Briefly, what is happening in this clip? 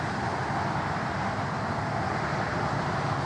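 Road traffic over a steady rushing background, with vehicles passing.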